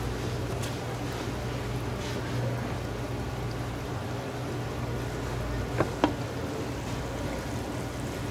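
Steady background hiss with a low steady hum, with a sharp click about half a second in and two sharp clicks close together about five and a half seconds in.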